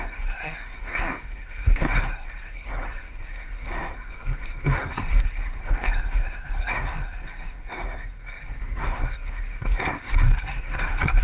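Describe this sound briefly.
Mountain bike running fast down a dirt singletrack, heard from a helmet camera: wind rumbling on the microphone, tyres on loose dirt, and the bike rattling and knocking over bumps many times.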